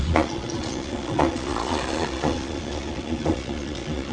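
Motor of a pump draining a flooded paddy field, running with a steady low hum and a sharp tick about once a second.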